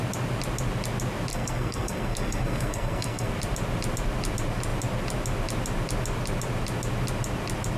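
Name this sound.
ticking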